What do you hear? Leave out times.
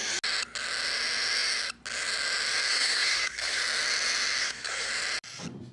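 Baby cockatiel begging to be hand-fed from a syringe.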